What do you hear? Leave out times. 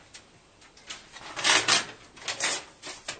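Paper pages being ripped out of a book and torn in half.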